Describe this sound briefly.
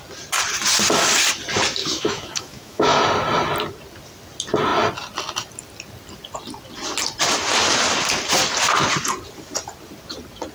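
A person eating bacon close to the microphone.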